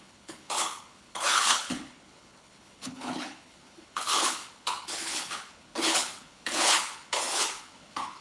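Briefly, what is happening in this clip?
Scraping and rubbing strokes from tiling tools being handled low down, about a dozen short ones at uneven intervals.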